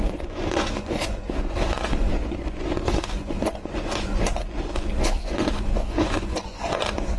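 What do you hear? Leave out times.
Crushed ice dusted with matcha powder being bitten and chewed, a loud, dense run of crisp crunches and cracks close to a clip-on microphone.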